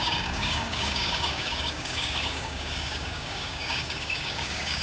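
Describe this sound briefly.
Heavy tracked diesel construction machinery, an excavator and a bulldozer, running and working, with a steady low engine drone and metallic clanking and squealing from the crawler tracks.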